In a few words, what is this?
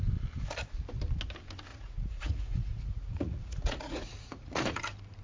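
trowel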